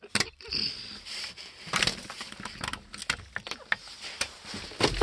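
Scuffle with an attacking rooster: a quick, irregular run of sharp knocks and rustling scuffles as the bird goes at the man and is fought off, ending in a heavy thump about four and a half seconds in.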